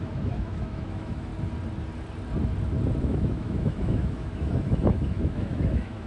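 Wind buffeting the microphone as a low, uneven rumble over a faint steady machinery hum on a car ferry's deck.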